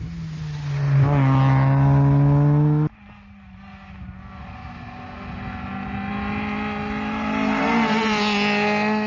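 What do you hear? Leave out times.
Rally cars accelerating hard past one after another, each engine revving up through the gears with its note climbing and dropping at every gearchange. The sound cuts abruptly from one car's pass to the next several times.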